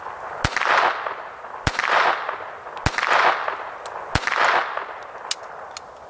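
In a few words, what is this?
pistol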